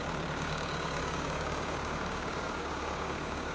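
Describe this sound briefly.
Diesel engines of an excavator and a farm tractor running steadily.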